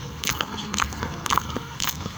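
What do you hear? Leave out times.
Close-miked chewing of spicy sambal chicken and rice.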